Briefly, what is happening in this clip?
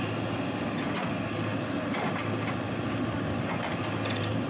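JCB 3DX backhoe loader's diesel engine running steadily as the backhoe arm swings the bucket over a tipper truck.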